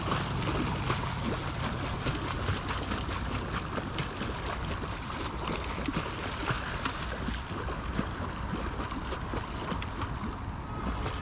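Continuous splashing and gurgling of pond water as a small hooked alligator thrashes at the end of the line, fighting to get free.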